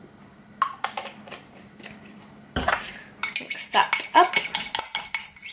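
Metal spoon clinking and scraping against a ceramic mug as yogurt is stirred: a few scattered clinks and a heavier knock at first, then about halfway through a run of quick, steady stirring.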